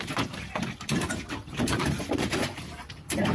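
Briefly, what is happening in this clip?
Water splashing and spattering as a large dog paws at a spurting sprinkler pad in a plastic kiddie pool, in quick irregular splashes.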